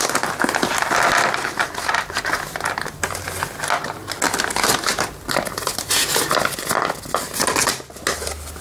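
A small plastic parts bag crinkling and rustling as it is opened and emptied by hand, in irregular bursts, loudest about a second in.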